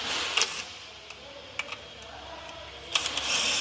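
Metal hand tools clicking and clinking against the car's underbody as a wrench is worked on a bolt: a few sharp clicks, one about half a second in, one near the middle and a quick cluster near the end, over a steady low hum.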